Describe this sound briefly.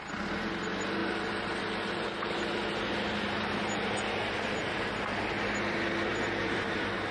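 A vehicle engine running steadily under a hiss of noise.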